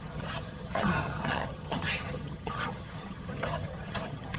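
A plastic spatula scraping and tapping against a nonstick frying pan while stirring ground pork and carrots. There are about half a dozen short, irregular strokes.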